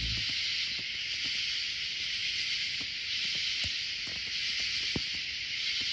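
Steady high-pitched chorus of night insects, an even hiss with no pulses in it, with a few faint ticks over it.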